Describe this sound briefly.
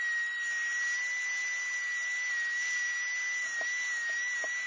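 Ryobi P713 18-volt cordless handheld vacuum running steadily as its nozzle is worked over a carpeted car floor mat: a high motor whine over an airy hiss, the pitch wavering slightly now and then.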